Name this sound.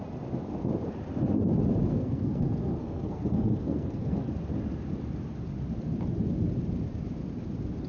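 thunder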